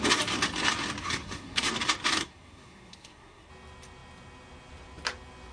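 A rapid clatter of small hard objects clicking against one another for about two and a half seconds, as when sewing notions are rummaged in a container. A single sharp click comes about five seconds in.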